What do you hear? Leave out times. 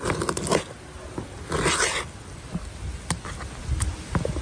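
Large knife cutting ribbon fish into steaks on a cutting board: a few short scraping strokes as the blade saws through the fish and scrapes the board.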